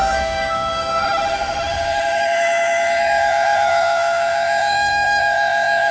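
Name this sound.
siren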